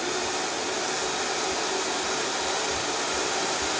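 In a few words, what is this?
blender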